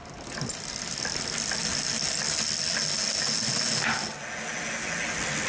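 Bicycle wheel spun by hand, its hub and tyre giving a steady high whir that builds as the wheel speeds up, then a sharp knock about four seconds in, after which it keeps spinning more quietly.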